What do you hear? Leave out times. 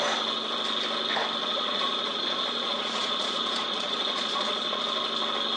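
Vacuum pump running steadily, drawing down the vacuum bag over a fibreglass wing layup, with a few brief handling noises from the bag.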